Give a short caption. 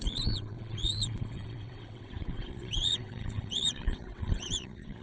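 Bald eagle chirping at the nest: about eight short, high chirps in a loose series, over a low wind rumble with a couple of dull knocks.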